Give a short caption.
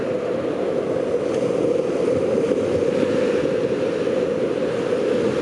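Storm surf washing onto a sandy beach, mixed with wind on the microphone: a steady, loud rush of noise that swells slightly now and then.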